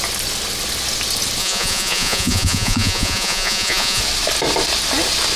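Breaded catfish fillets frying in hot oil in a skillet: a steady sizzle with scattered pops, the sign that the oil is hot enough. A dull knock about two and a half seconds in is the loudest sound.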